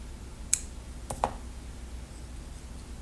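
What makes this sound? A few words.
fly-tying tools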